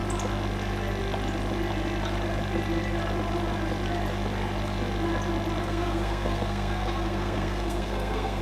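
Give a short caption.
Aquarium pump running with a steady hum and a faint sound of moving water.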